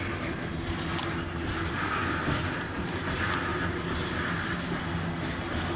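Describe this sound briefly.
Loaded coal hopper cars rolling past close by.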